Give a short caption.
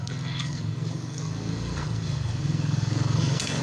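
Spoons and forks clicking on plates while eating, over a steady low hum.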